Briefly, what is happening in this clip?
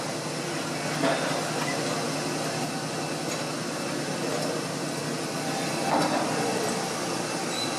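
Low, steady rumble of a moving train heard from inside the carriage.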